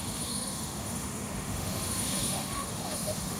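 Helicopter running on the ground with its rotor turning, a steady engine whine and blade chop, before liftoff.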